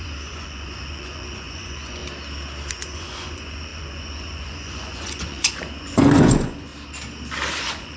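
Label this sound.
heat gun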